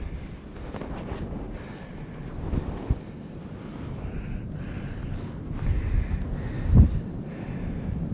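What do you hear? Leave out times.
Wind rumbling on the microphone while someone moves on foot through snowy young birch woods, with uneven knocks and rustles from steps in the snow and twigs brushing past.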